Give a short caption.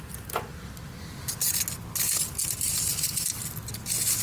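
Metal tongs clinking and scraping against a thin steel charcoal grill tray and on burnt charcoal lumps as the lumps are picked out: a string of short, light clicks and scrapes.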